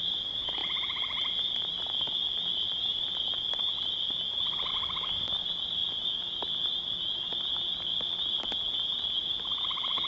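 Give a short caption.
An animal chorus.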